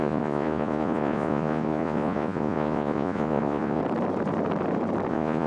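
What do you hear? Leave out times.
Holmes fan heater running, its air stream blowing straight onto the microphone held against the grille: a loud, steady rush of air buffeting the mic, with a low hum underneath.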